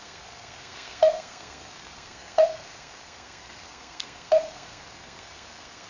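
Garmin Dezl 760 LMT sat-nav sounding short single-pitch key beeps as its touchscreen buttons are pressed: three in all, spaced one to two seconds apart, over near silence.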